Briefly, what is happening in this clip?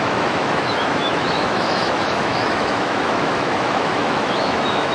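Steady rushing of flowing water, like a nearby stream.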